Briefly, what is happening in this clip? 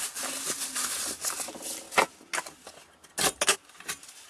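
Clear plastic wrapping crinkling and rustling as it is pulled off a chop saw.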